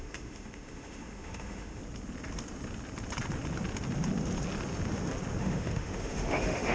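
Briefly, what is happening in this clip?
Mountain bike tyres rolling fast over a dirt and gravel trail, heard from a helmet camera: a steady rumble with wind on the microphone and scattered clicks of stones and bike rattle.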